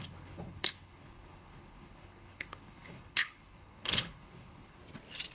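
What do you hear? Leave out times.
Scattered clicks and taps of a small screwdriver and wire ends on a plastic ПНВС push-button switch as a lead is fastened to its terminal, about a dozen sharp knocks at irregular intervals.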